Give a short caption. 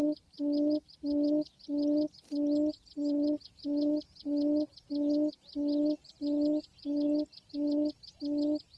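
Recorded quail call played through a phone's speaker as a lure beside a trap.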